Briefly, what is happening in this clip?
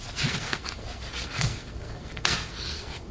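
Handling sounds of a thin fabric sheet being smoothed, cut with a craft knife and lifted.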